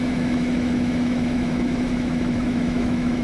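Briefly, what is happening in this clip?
The 70mm electric ducted fan of an RC jet running at low throttle while it taxis, giving a steady whine over a constant rush of air.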